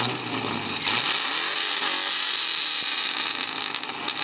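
Chevy Blazer rock crawler's 6-litre LS V8 running through its 2.5-inch stainless exhaust, with a strong steady hiss over it.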